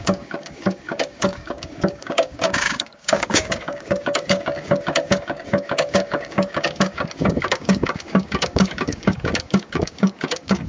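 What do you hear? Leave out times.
Six-horsepower Stover hit-and-miss engine running, a fast steady mechanical clicking.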